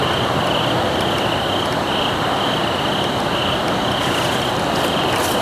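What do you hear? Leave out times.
Crickets chirping steadily in a pulsing trill at night, with a few brief rustles now and then.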